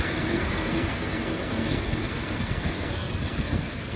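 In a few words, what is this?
vehicle engine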